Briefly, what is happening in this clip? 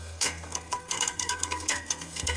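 Rapid, dense clicking and scraping from hand work on a rice cooker's metal and plastic parts, in two spells.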